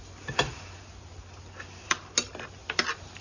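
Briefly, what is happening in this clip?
Eating sounds at a table.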